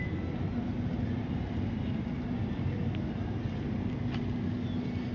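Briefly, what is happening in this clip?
A steady mechanical hum holding one constant low tone, over a noisy outdoor background with a few faint clicks.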